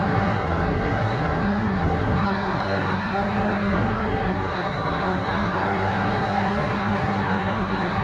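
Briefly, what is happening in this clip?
Small engine of the vehicle carrying the camera, running steadily at high revs.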